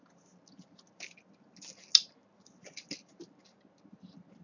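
Plastic drink bottle being handled and drunk from: soft scattered crinkles and light clicks, with one sharp click about two seconds in.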